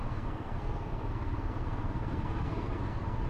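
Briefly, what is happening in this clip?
Motorcycle engine running steadily as the bike is ridden along a road at an even speed, heard from the rider's seat.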